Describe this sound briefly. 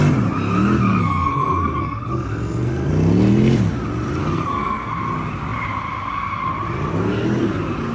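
A car drifting: its tires squeal in several long stretches while the engine revs up and down over and over.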